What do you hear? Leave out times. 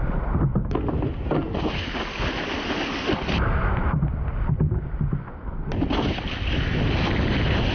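Wakeboard planing across the water, its spray hissing and splashing, with heavy wind buffeting the action camera's microphone.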